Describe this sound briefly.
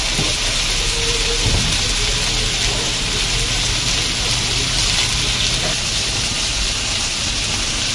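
Strips of sweet potato frying in oil in a steel wok, a steady sizzle.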